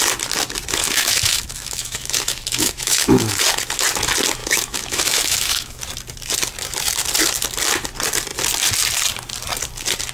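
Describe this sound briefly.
Foil trading-card pack wrappers being torn open and crinkled by hand, in irregular bursts of crackle.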